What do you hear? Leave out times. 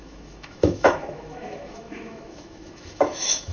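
Wooden rolling pin rolling out small puri dough on a granite countertop.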